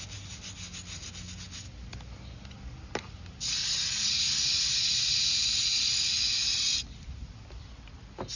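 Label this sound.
scrub brush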